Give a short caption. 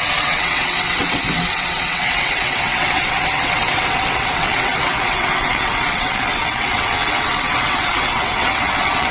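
Sawmill vertical band saw running and sawing meranti timber, a steady mechanical noise with no letup.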